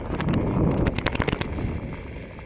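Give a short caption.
Electric skateboard rolling over pavement.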